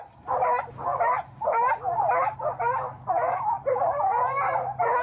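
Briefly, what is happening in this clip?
A pack of beagles in full cry, giving tongue on the line of a rabbit.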